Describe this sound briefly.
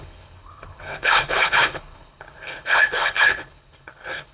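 Hand-tool scraping on wood: faint, quick scraping as a pattern is cut into a wooden knife handle.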